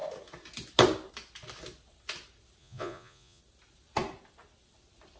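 A spoon clicking and knocking against a small container while sofrito is scooped out: about six short, separate taps spread over four seconds, the loudest about a second in.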